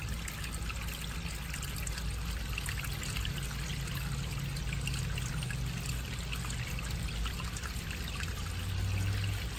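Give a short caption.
Shallow water trickling and splashing steadily over gravel through a small concrete culvert, over a low steady rumble.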